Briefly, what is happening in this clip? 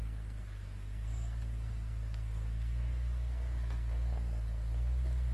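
Jeep Cherokee XJ engine running at low revs as it crawls up a rocky trail.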